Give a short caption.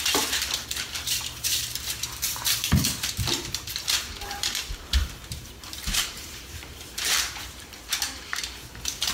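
Hands rubbing seasoning into the skin of raw chicken on a foil-lined baking sheet: faint, scattered rustles and soft pats.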